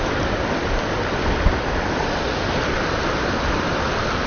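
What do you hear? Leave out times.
Steady rush of a small mountain stream running over rocks.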